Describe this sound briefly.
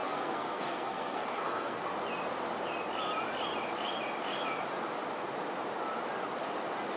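Steady background rush of distant vehicle noise.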